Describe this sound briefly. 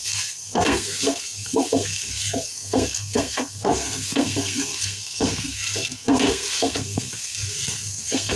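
Spatula stirring and scraping a thick coconut and milk-powder paste in a nonstick frying pan.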